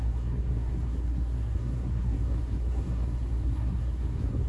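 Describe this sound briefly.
Steady low rumble of a vehicle's engine and tyres cruising at highway speed, heard from inside the vehicle, with a faint constant hum above it.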